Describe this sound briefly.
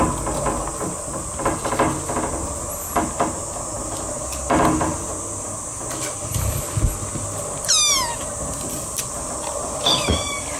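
Young kittens clambering on and pawing at a wire-mesh pen.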